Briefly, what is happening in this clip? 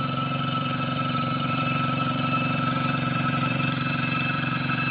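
Single-cylinder diesel engine of a two-wheel hand tractor running steadily as the tractor drives across a wet rice paddy toward the listener, growing gradually louder, with a steady high whine over the engine's low drone.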